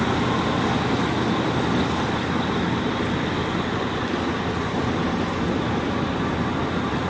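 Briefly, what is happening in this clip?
Steady rumble of ship and tugboat engines across the harbour water, mixed with wind noise on the microphone.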